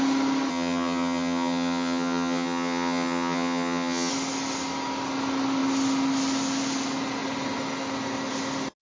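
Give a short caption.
Horizontal milling machine running with a steady hum from its spindle drive.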